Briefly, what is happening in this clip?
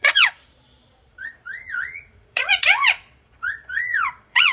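Rose-ringed (Indian ringneck) parakeet vocalizing.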